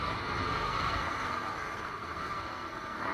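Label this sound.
motorcycle engine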